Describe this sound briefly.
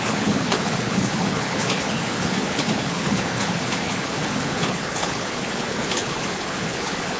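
Steady rain falling on a wet deck and wooden table, with many sharp single drops standing out from the even hiss.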